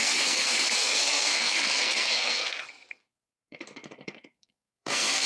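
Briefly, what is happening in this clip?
Small electric food processor pulsed to chop spinach leaves and mint.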